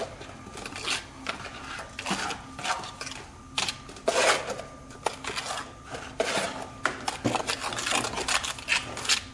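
Hand tool scraping and scratching against old brick in quick, irregular strokes: the wall being cleaned back to take new mortar.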